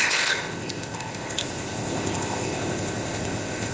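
French fries coated in egg and cornstarch deep-frying in a pan of oil, a steady sizzle of bubbling oil. A brief loud clatter near the start.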